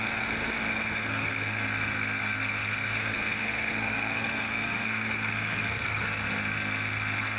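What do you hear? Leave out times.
Racing kart engine running hard, loud and continuous, heard from the driver's seat of a caged champ kart.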